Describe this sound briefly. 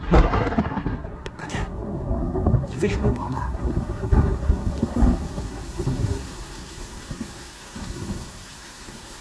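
Thunder rumbling in heavy rolls.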